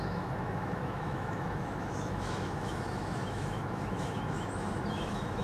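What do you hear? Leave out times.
Small birds chirping now and then over a steady outdoor background hiss.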